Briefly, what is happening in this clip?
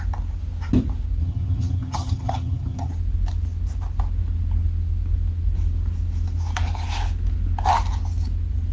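Plastic shell of a PS4 DualShock 4 controller being handled: scattered clicks, taps and short scrapes of plastic.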